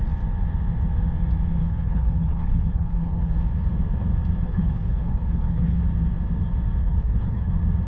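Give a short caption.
Steady running noise of a 651 series limited-express electric train heard from inside the passenger car: a continuous low rumble of wheels on rail with a faint steady whine over it.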